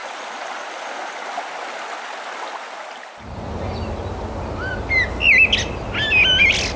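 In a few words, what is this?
stream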